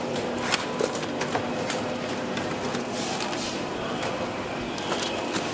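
Assembly-line workshop ambience: a steady machine hum with scattered small clicks and taps of tablet parts and trays being handled on the workbenches.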